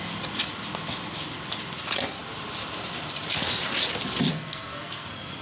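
Hands handling a new plastic-cased lead-acid battery in its cardboard box: a few scattered clicks and knocks over a steady background hiss. The sharpest click comes about two seconds in and a duller knock about four seconds in.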